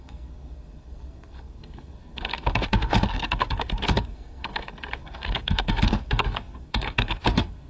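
Typing on a computer keyboard: a run of quick keystrokes starts about two seconds in and lasts about five seconds, with a brief pause partway through.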